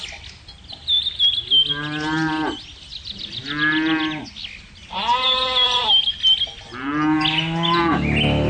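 A cow mooing four times in short calls, with high birdlike chirps between them. A steady low hum starts near the end.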